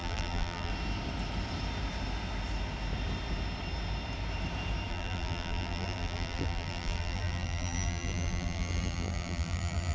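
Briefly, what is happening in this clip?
Wheeling & Lake Erie diesel-electric locomotive engine running with a loud, steady low drone.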